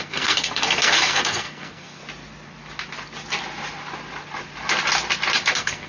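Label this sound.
plastic bag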